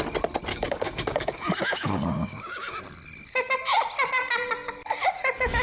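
A horse pulling a cart: hooves clip-clopping, then a horse whinnying about three and a half seconds in.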